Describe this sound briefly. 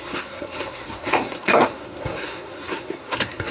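A person chewing a bite of a Pepsi-soaked Oreo cookie.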